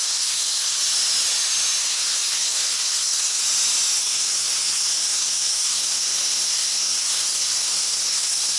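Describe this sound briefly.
A power cutting tool running continuously as it cuts through sheet metal, a loud steady hiss.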